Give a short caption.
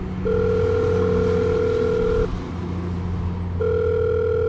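Telephone ringback tone heard while a call rings out.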